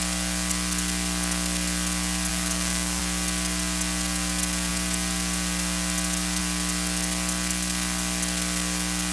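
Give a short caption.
Steady electrical mains hum with a layer of static hiss, unchanging throughout: the background noise of a silent archival film transfer, with no recorded aircraft sound.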